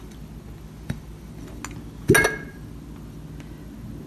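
Empty glass candle jar handled in the hands: a few faint taps, then one sharp clink a little past two seconds in, with a brief ring from the glass.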